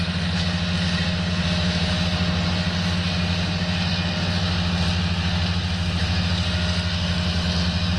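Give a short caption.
Grimme Varitron 270 self-propelled potato harvester working a row: its diesel engine drones steadily under load, with the running noise of the lifting gear.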